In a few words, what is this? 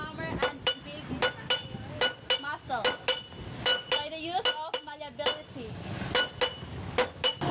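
hammer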